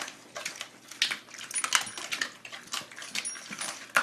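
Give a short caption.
Dogs eating raw chicken from stainless steel bowls: irregular chewing and crunching, with the metal bowls clanking and briefly ringing on their wire stand.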